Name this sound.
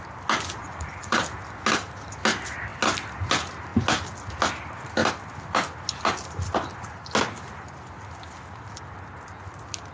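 knife chopping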